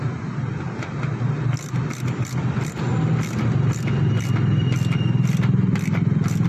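A ratchet wrench clicking quickly and evenly, about four clicks a second, as a socket turns the handbrake cable bracket bolt. Under it runs a steady low mechanical hum that grows louder about three seconds in.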